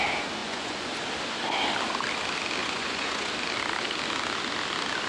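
Steady outdoor rushing noise of wind and flowing river water, with a short louder sound right at the start and faint snatches of distant voices.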